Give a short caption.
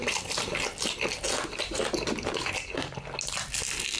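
Biting and chewing fried honey chicken drumsticks, a dense run of small clicks and smacks, a little louder in a few stretches.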